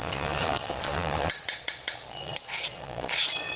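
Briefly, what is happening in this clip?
Scattered clinks and knocks of steel kitchen vessels being handled, some ringing briefly, over a steady background hum.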